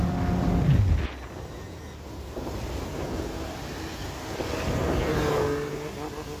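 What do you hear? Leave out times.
Outboard jet motor on a jon boat running steadily.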